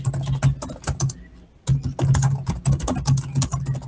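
Typing on a computer keyboard: quick runs of keystrokes with a short pause of about half a second a little after the first second.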